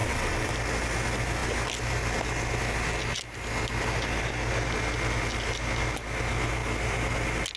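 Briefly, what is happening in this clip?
2004 Goodman 3.5-ton heat pump outdoor unit running steadily in heat mode: the Copeland reciprocating compressor hums low under the steady rush of the condenser fan, with a thin high tone on top. A few brief knocks and dips break in along the way.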